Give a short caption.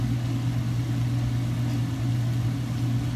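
A steady low machine hum that does not change, with a few faint ticks over it.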